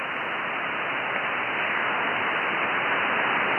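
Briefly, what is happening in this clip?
Shortwave receiver hiss and static in upper-sideband mode while slowly tuning up through empty band, with no signal in the passband. The hiss is cut off sharply above about 3 kHz by the sideband filter and grows slowly louder.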